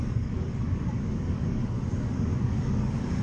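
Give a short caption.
Wind buffeting a bicycle-mounted camera's microphone while riding on a wet road: a steady low rumble of wind and rolling noise.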